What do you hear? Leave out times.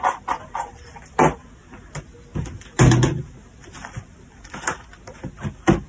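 Irregular rustling and small clicks of a cloth garment being handled and worked by hand.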